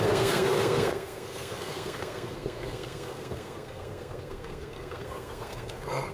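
A wave breaks over the breakwater boulders and its spray dashes against the car, heard from inside the cabin as a loud rush of about a second. A steady low hum from the car carries on underneath.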